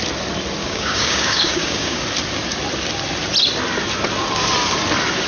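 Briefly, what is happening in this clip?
Hot oil sizzling steadily in a wok as batter-coated fritters are lowered into it by hand.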